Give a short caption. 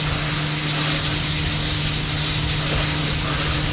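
Steady hiss of steam escaping from a standing R-class Hudson steam locomotive.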